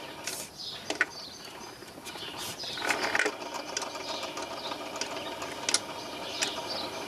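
Automatic record-changer turntable running: a steady mechanical whir from the motor and changer mechanism, with scattered sharp clicks from the changer parts.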